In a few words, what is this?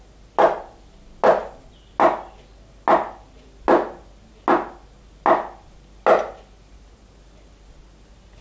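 knocking on box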